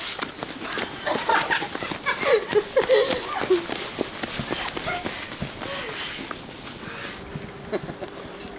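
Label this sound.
voices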